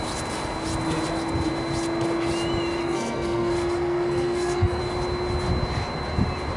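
Steady hum of a small motor with one unchanging tone, which cuts off about five and a half seconds in.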